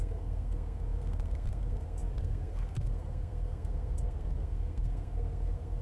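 Steady low background rumble and hum, with a few scattered computer keyboard key clicks as terminal commands are typed and run.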